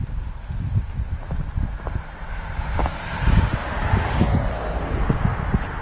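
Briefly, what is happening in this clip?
Wind buffeting a moving body-worn camera's microphone, with a runner's footfalls on a snowy road shoulder.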